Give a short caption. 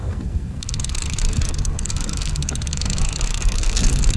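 Wind rumbling on the microphone with water splashing and lapping against a moving kayak's hull.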